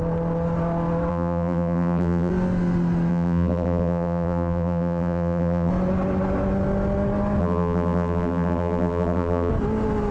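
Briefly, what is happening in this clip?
Kawasaki ZX-10R's inline-four engine heard from the saddle while riding in traffic.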